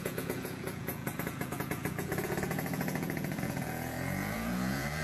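Two-stroke Yamaha Force One 110cc motorcycle with a chrome standard-racing exhaust, revved as it pulls off on a test ride, then accelerating away with its pitch rising over the last two seconds.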